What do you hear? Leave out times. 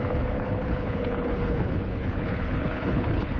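Turbocharged BMW M50B30 straight-six in a drift Ford Scorpio running at low speed while the car rolls over gravel, a deep steady rumble with a steady whine and tyre noise on top.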